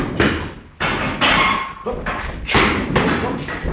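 Boxing gloves striking focus mitts during pad work: a quick, irregular series of sharp thuds, two or three a second.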